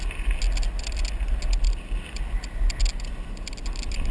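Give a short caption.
Mountain bike riding fast down a dirt and gravel track, heard from a bike-mounted action camera: wind buffeting the microphone, with the rattle and crunch of the tyres and bike over the rough ground.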